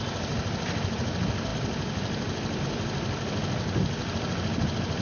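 Honda Click 150i's single-cylinder fuel-injected scooter engine idling steadily, with a few light taps, while its idle speed is set at the throttle body's bypass screw to about 1,700 rpm.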